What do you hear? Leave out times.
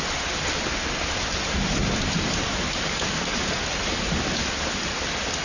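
Steady rain falling.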